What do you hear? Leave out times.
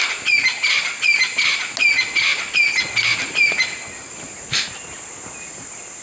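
Steady high-pitched insect drone.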